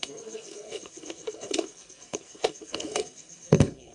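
Empty plastic Coke bottle being handled and turned in the hands: scattered sharp crackles and clicks of the thin plastic, with one louder knock near the end.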